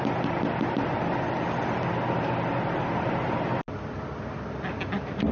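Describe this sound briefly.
Knife chopping on a cutting board.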